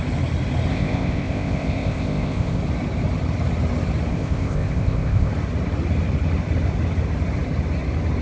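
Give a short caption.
Ferry's engine running steadily with a low drone, under an even hiss of water and wind.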